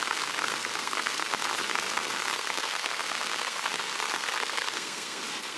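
Steady rain falling on a surface: a dense, even patter of fine drops.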